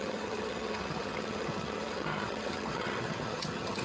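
Light clicks and taps of a window screen frame being worked into a van's side-door window frame, the sharpest about three and a half seconds in, over a steady low hum.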